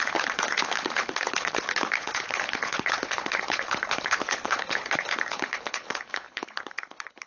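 A crowd applauding: many hands clapping, the applause dying away near the end.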